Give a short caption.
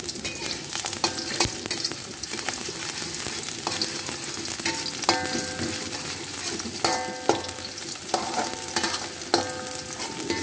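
Chopped shallots and garlic sizzling in hot oil in an aluminium wok, stirred with a metal spatula that scrapes and knocks against the pan.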